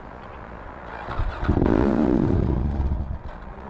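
A motor vehicle engine, heard over a low background hum; about one and a half seconds in it swells up, holds for about two seconds, then fades.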